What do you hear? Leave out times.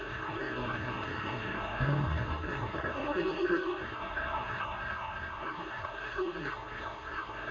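Emergency vehicle siren in a fast yelp.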